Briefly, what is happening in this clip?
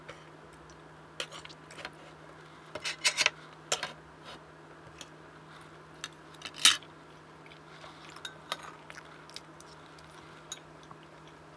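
Close-miked eating: soft chewing and mouth sounds, broken by scattered sharp clicks and clinks of a spoon and fork against the dishes, over a steady low hum.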